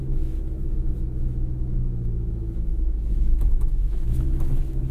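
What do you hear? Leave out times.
2024 GMC Canyon AT4X AEV's 2.7-litre turbocharged inline-four running under throttle, heard from inside the cab, with the tyres crackling over a rocky dirt trail.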